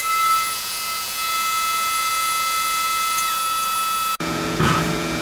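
Five-axis CNC mill spindle cutting aluminum with a long, slender 3 mm end mill: a steady high-pitched whine made of several held tones. Near the end it changes abruptly to a lower machine hum with a few clicks.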